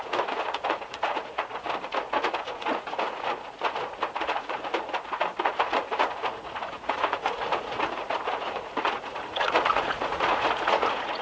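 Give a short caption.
Heavy rain on a VW Beetle's metal roof, heard from inside the car.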